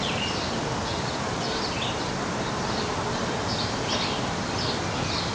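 Birds chirping faintly in quick short high notes, about two a second, over a steady outdoor hiss.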